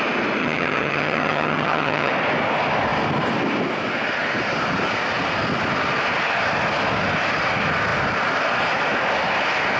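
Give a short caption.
A Boeing 737-800's CFM56-7B turbofan engines running at low taxi thrust: a steady, loud jet rush with a faint whine.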